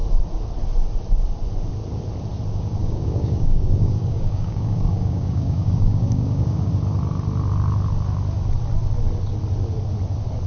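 A low engine rumble that swells through the middle and eases off toward the end, under faint background voices.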